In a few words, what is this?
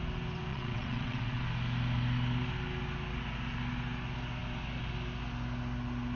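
engine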